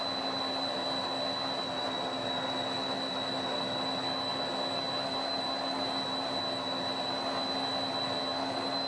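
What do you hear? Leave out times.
Compact Cook Elite multicooker's motor blending hot vegetable soup at high speed: a loud, steady high-pitched whine over a rushing noise.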